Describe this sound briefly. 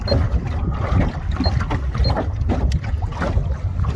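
Small aluminium boat under way across open water: a steady low rumble of wind buffeting the microphone, with water splashing against the hull.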